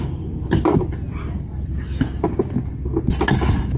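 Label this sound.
knock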